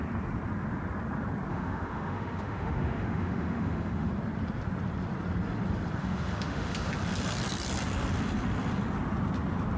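Steady low rumble of road traffic, with a brighter hiss from about six and a half to nine seconds in.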